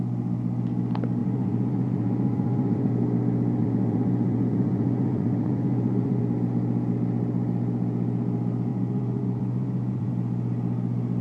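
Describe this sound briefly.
Carrier Vector 1800 trailer refrigeration unit running steadily with a constant diesel-engine hum, in cooling mode, pulling the trailer down towards a -21 °C setpoint.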